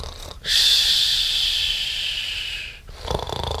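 A man snoring: one long, hissing breath starting about half a second in and fading away over about two seconds.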